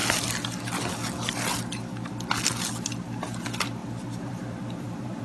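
Bubble wrap crinkling and rustling as it is handled and pulled off a camera shooting grip, dying away about three and a half seconds in. A steady low hum runs underneath.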